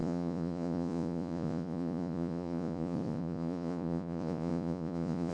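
Steady low engine rumble with a constant hum, mixed with wind on the microphone.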